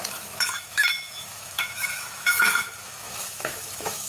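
Boiled brown chickpeas tipped from a steel bowl into a clay pot of frying masala: a series of sharp knocks, several with a brief metallic ring, the loudest about two and a half seconds in. Then a spatula stirring and scraping the chickpeas into the masala over a low sizzle.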